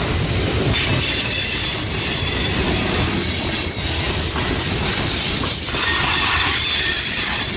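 Freight train cars rolling past at track side: a steady noise of steel wheels on rail, with a faint high-pitched wheel squeal over it.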